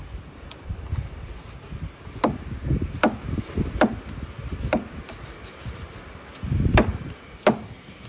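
Wild boar meat being chopped on a wooden board: a run of sharp chops about a second apart, with duller heavy thuds between them.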